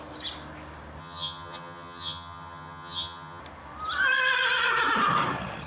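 A horse whinnies once, a single wavering, pitched call of nearly two seconds starting a little after three and a half seconds in. A bird chirps repeatedly in the background.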